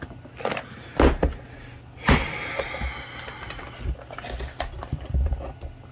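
Off-picture handling sounds on a work table: a few sharp taps and knocks, the loudest about a second in, then a short rustle, likely a plastic bag, and a few softer taps.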